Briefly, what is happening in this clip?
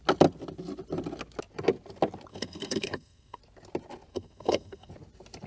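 Irregular small clicks, taps and rustles of hands working a speaker and its wiring connector down inside a car's dashboard speaker opening.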